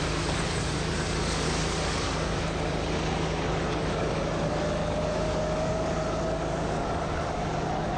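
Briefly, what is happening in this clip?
Sodi RX-8 rental kart's 270cc single-cylinder four-stroke engine running on track.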